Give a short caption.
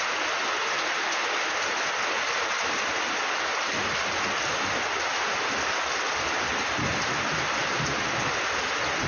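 Steady rain falling on leaves and grass: an even hiss flecked with fine drop ticks.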